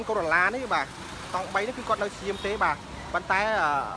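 A person talking in quick, rising and falling phrases, over a faint low rumble of street or engine noise.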